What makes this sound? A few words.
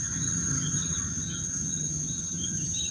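bird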